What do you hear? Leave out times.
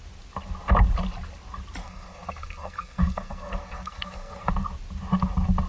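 Kayak paddling: the paddle blades dipping and pulling through the water in a few spells of strokes.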